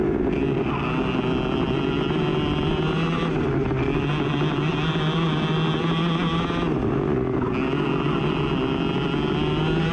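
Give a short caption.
Racing kart engine under hard throttle.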